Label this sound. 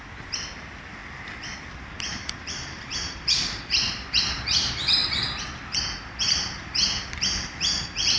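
bird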